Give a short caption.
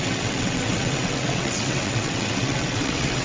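Holztek Tectra-328F CNC panel saw running, its saw carriage cutting through a stack of plywood boards clamped under the pressure beam: a loud, steady noise.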